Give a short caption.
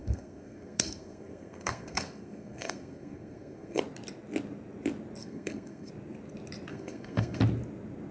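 A person biting and chewing a dry lump of edible clay (nzu), with irregular crisp cracks.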